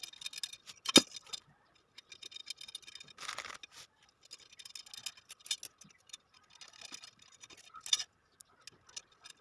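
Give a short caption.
Steel wire spokes clinking and ticking against each other and the metal hub and rim as they are threaded into a motorcycle wheel: scattered light metallic clicks.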